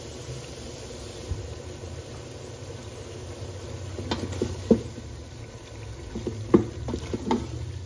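Bottle gourd pieces sizzling in a steel pot over high heat, over a steady low hum. From about three and a half seconds in, a wooden spoon stirs them, knocking and scraping against the pot several times.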